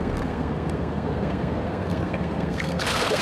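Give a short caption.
Steady rush of water pouring through a river dam.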